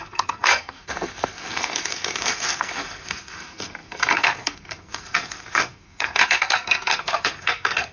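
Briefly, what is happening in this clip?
Unpacking noises.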